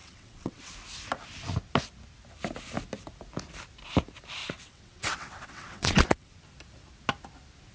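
Small plastic toys being handled and moved about on hard surfaces: irregular clicks, knocks and short scrapes, the loudest cluster about six seconds in.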